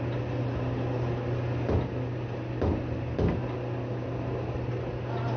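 Steady low workshop machine hum with four sharp knocks of a hydraulic cylinder and its parts being handled, two close together in the middle and one near the end.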